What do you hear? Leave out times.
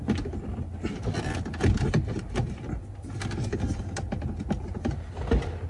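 Irregular clicks, knocks and plastic rattles as the instrument cluster of a BMW X5 E70 is pried and worked loose from the dashboard behind the steering wheel.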